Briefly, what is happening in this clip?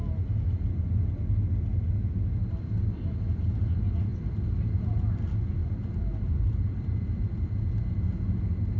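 Boeing 737 jet engines heard from inside the passenger cabin as the airliner taxis onto the runway and begins its takeoff roll.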